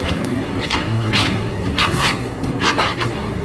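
A Cavalier King Charles Spaniel making a string of short, breathy huffs and half-barks, working his way up to barking on the 'speak' command; the loudest comes near the end.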